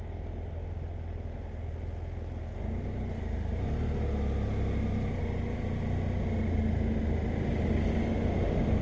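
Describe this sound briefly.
BMW F800GS parallel-twin engine running under way, its note rising and falling a few times as the rider changes speed, over a heavy rush of riding wind.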